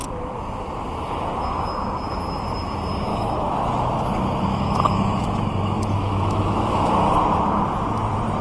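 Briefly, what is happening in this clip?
City street traffic heard from a moving bicycle: a steady rush of passing cars.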